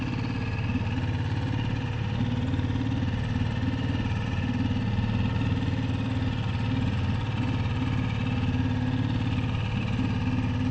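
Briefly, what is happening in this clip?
Small Honda four-stroke outboard motor running steadily at slow trolling speed, its low hum unchanging throughout.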